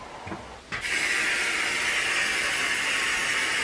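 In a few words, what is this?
spray can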